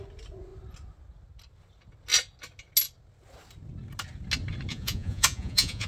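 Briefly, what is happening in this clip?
Light metallic clicks and clinks of steel parts and a screwdriver being handled while fitting a belt grinder's spring-tensioned wheel bracket.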